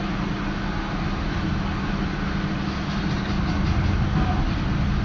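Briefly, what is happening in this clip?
Motorbike engines idling and pulling away at close range, a steady low rumble.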